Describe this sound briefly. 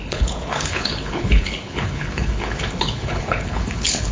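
A person biting and chewing dry white chalk blocks with loud crunches. A few sharp bites come first.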